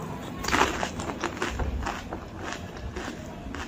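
A whole pani puri, its crisp fried shell filled with spicy water, crunching as it is bitten in the mouth about a second in, followed by wet chewing with small crackles that gradually thin out.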